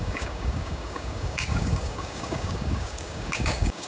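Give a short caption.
Tin snips cutting welded-wire fencing.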